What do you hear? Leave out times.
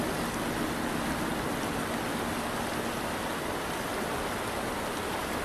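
Shallow stream water rushing steadily over riffles and rocks, an even hiss.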